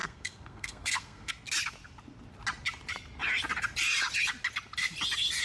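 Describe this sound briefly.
Monkeys scuffling and shrieking in rapid runs of short, harsh squeals.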